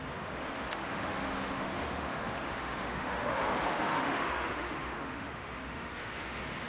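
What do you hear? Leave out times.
Road traffic passing: four vehicles go by in turn, each a swell of tyre and engine noise that rises and fades away.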